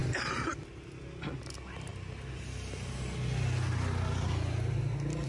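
A motor vehicle engine runs with a steady low hum, fading and then swelling again. About half a second in, a brief loud rustling burst cuts over it.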